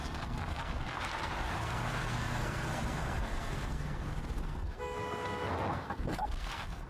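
Ford Econoline van driving up with its engine running, then a short horn honk about four and a half seconds in.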